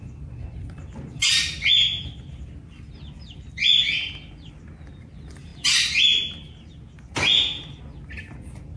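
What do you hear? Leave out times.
Sparrow nestling chirping.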